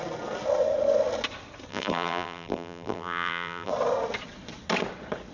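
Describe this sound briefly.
Skateboard on asphalt during repeated kickflip attempts: wheels rolling, sharp cracks of the tail popping, and the board slapping down and clattering.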